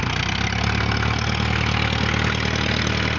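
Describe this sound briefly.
International 414 tractor engine running steadily under load while it pulls a two-furrow plough through the soil, heard from the driver's seat.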